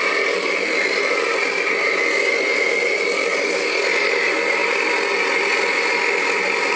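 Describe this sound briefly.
Gas burner firing into a small crucible furnace, a loud steady rush of flame with a high whistling tone running through it.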